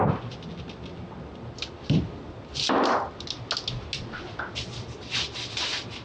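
A metal baking sheet set down on a wooden table: two sharp knocks and a short sliding rub. These are followed by a run of light clicks and scrapes as a spatula lifts baked cookies off the parchment.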